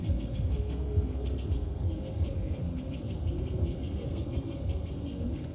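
Field insects: a steady high-pitched insect drone with a fast, even pulsing cricket chirp over it, above a low steady rumble. A few faint clicks near the end.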